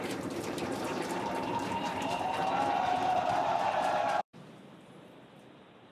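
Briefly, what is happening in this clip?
Falcon 9 first stage's nine Merlin engines climbing after liftoff.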